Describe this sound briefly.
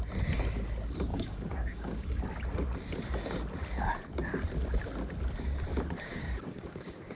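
Wind buffeting the microphone with a low, fluttering rumble, over water slapping and splashing against a kayak hull.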